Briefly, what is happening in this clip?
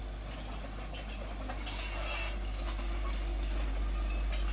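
Caterpillar tracked excavator driving: diesel engine running with a steady low rumble while the steel tracks clank.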